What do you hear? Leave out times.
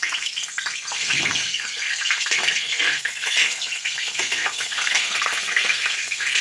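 Chopped garlic sizzling in hot oil in a large wok over a wood fire: a steady frying hiss with fine crackles, the first step of sautéing for pancit.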